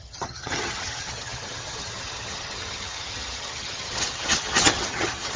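Garden hose spray wand showering water onto a flower bed: a steady hiss of spray on leaves and blooms starting about half a second in, with a few louder spurts from about three and a half seconds in.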